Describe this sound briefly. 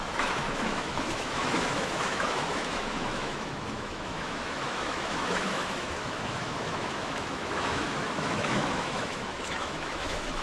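Sea swell washing and splashing against rocky cliffs and lapping around a sea kayak, rising and falling in surges.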